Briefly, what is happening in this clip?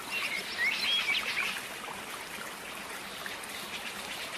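Amazon rainforest ambience: bursts of rapid pulsing trills come and go.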